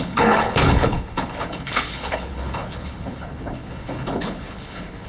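A door banging shut about half a second in, followed by a few lighter knocks.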